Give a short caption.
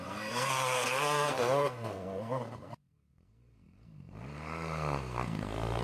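Off-road racing motorcycles (dirt bikes) riding a sandy track, several engines revving up and down as they accelerate through ruts and pass close by.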